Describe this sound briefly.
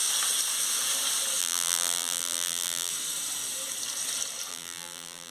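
Water poured into a hot frying pan of oily onion-tomato masala, hissing and sizzling loudly as it hits the hot oil.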